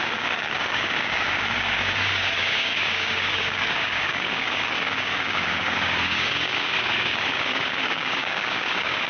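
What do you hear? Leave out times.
Heavy rain falling steadily on a paved street, a dense even hiss.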